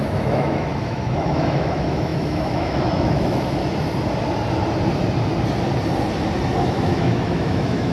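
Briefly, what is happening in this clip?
São Paulo Metro train running through an underground station: a steady rumble of wheels on rail with squealing.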